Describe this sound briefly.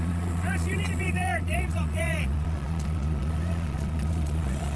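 Off-road vehicle engine idling steadily.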